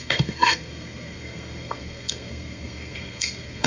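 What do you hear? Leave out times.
Metal scissors handled and snipping the crochet yarn tail: a scatter of short, sharp clicks.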